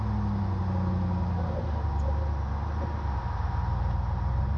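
Rock buggy's engine running steadily at low speed.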